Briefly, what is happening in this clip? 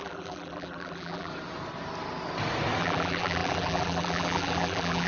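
Modified pulling tractor's engine running hard as it drags a weight-transfer sled, its pitch sinking as the sled's load builds and the engine bogs down.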